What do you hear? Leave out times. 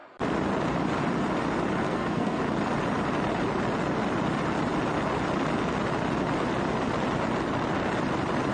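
Wind buffeting the microphone of a phone mounted on a moving motorcycle's handlebar.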